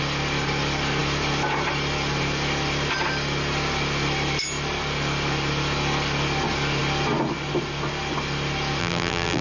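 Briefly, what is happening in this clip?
The small petrol engine of a 30-ton hydraulic log splitter running steadily.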